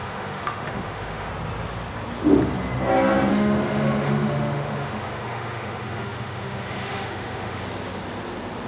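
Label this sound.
train horn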